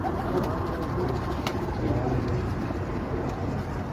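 A flock of domestic pigeons cooing, many calls overlapping into a steady background, with a single sharp click a little before halfway through.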